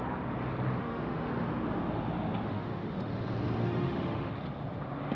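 Roadside traffic: a motor vehicle's engine hums steadily, with wind noise on the microphone. A few faint light clicks are heard, about once every two to three seconds.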